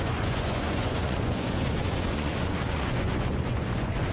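Wind buffeting the microphone of a camera on a moving dirt bike, a steady low rumble, with the bike's engine running underneath.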